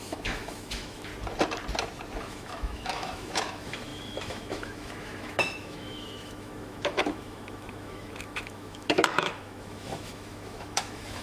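Scattered clinks and taps of small hard objects, a few with a brief ringing tone and a quick cluster of louder clicks near the end, over a steady low hum.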